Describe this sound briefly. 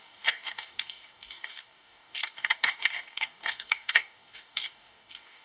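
Small hand-handling sounds as a plastic toy walkie-talkie case is opened and its circuit board lifted out: scattered clicks, taps and light rattles.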